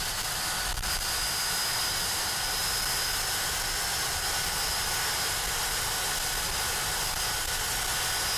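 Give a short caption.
Rolls-Royce Spey Mk 250 turbofan engines of a Hawker Siddeley Nimrod MR2 running on the ground: a steady loud rush with high whining tones.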